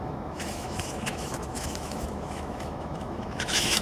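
Pages of a small paperback booklet being thumbed through, a few short soft paper flicks with a longer rustle about three and a half seconds in.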